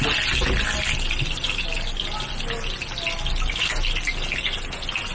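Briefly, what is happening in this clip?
Stuffed scallion pancakes deep-frying in a wide wok of hot oil: a steady sizzle of bubbling oil.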